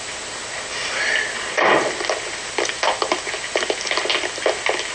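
A single thud about two seconds in, then light, irregular taps of footsteps on a hard floor as people walk into a room.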